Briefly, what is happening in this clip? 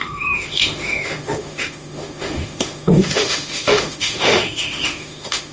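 Soft rustling and light snapping as daun sabung leaves are plucked off their stalks by hand and dropped into a plastic basin, in scattered short bursts.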